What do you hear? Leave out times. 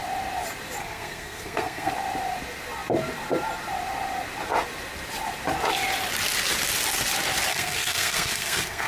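Hands handling a linen cloth and dried herbs on a wooden table.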